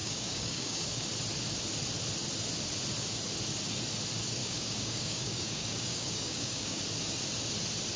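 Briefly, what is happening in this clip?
Steady rush of flowing river water, an even hiss.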